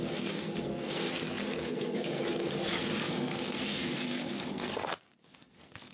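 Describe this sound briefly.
Toto toilet flushing a paper towel.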